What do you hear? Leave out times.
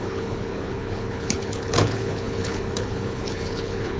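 A handful of faint, short clicks and light knocks, scattered and irregular, over a steady faint hum.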